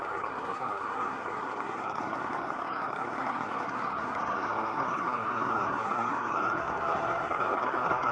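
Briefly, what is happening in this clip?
Honda NT700V's V-twin engine running at road speed over a steady rush of wind and road noise. Its pitch rises and falls slowly as the throttle changes.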